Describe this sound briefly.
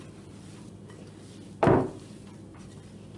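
Hands kneading and dividing yeast dough on a floured wooden board: soft rubbing and scraping.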